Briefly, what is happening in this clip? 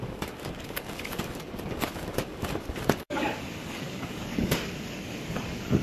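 Loading-bay clatter: a run of quick clicks and knocks as sacks are handled onto a truck.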